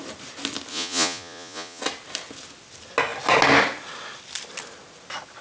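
A knife cutting into a fresh daffodil bulb on a countertop, the layers crackling with a string of small sharp cracks. About three seconds in comes a louder crunch as the bulb is split apart, then only a few faint ticks.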